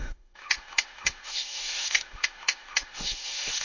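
A string of about a dozen sharp, irregularly spaced clicks, with two short passages of hiss, about one and a half seconds in and again past three seconds.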